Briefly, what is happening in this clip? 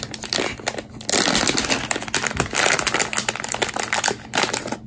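Clear plastic zip-top cookie bag crinkling and rustling as it is handled and pulled open and a cookie is taken out.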